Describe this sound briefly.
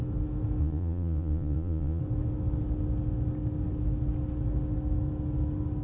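Airliner cabin noise in flight: a steady, loud low rumble with a few constant engine hums over it.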